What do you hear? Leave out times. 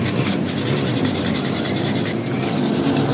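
Hand scrubbing in a shallow pool of water.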